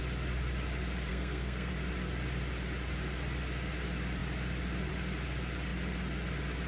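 Steady low machine hum with a faint even hiss, unchanging throughout.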